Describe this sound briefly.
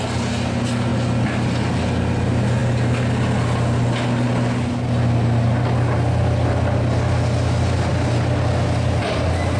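John Deere hydraulic excavator's diesel engine running steadily under load as it tears down a building, with scattered cracks and crashes of wood and debris being broken and dropped.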